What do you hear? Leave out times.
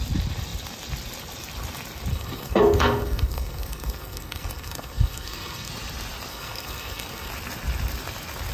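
Eggs sizzling steadily as they fry in butter on a flat-top griddle.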